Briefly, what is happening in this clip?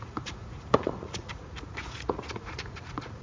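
Tennis rally on a hard court.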